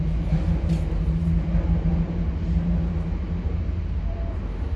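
Low, steady rumble of a motor vehicle's engine running nearby, with a steady hum in it, easing off near the end.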